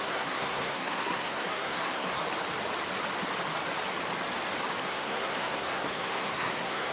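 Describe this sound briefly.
A steady, even hiss.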